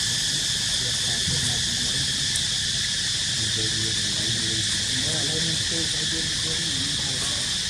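Steady insect chorus, a high even drone.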